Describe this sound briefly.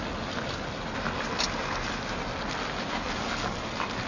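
Steady road and wind noise of a car driving slowly, heard from inside through the open side window, with scattered light clicks and ticks.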